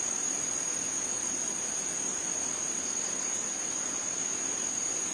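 Insects trilling, a steady high-pitched tone that holds without a break, over a faint hiss.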